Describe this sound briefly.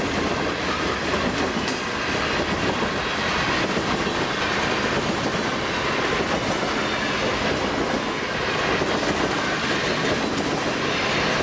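Loaded covered grain hopper cars of a freight train rolling past, their steel wheels running on the rails with a steady, loud noise.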